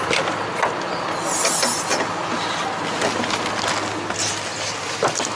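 Tractor cab door and steps being handled as someone climbs into the cab: three sharp clicks and knocks, the loudest about a second in and another near the end, with a brief rustle in between, over a low steady hum.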